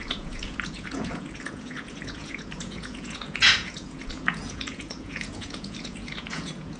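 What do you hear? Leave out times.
A cat eating a snack from a ceramic bowl, making small wet clicking and smacking mouth sounds as it licks and chews.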